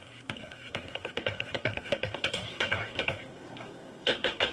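A spoon stirring eggnog in a plastic pitcher, ticking quickly and lightly against the sides. Near the end comes a faster run of louder taps.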